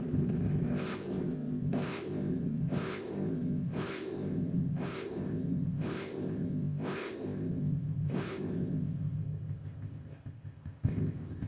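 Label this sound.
motorcycle engine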